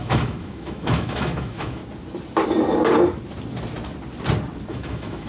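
Clothes handled at a wooden dresser: scattered soft knocks and rustling, with a drawer sliding a little past two seconds in, the loudest sound.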